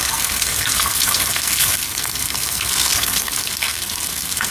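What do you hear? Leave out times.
Crumbed calamari rings and fish fillets frying in hot shallow oil in a pan, sizzling steadily with small crackles, while a wire mesh skimmer stirs and turns them.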